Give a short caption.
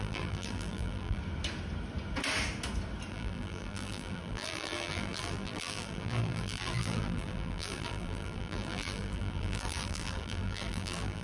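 Irregular metallic clicks and knocks of parts being handled inside an opened gas stove's sheet-metal casing, with a few sharper knocks.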